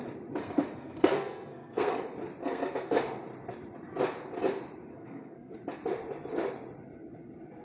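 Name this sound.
engine valve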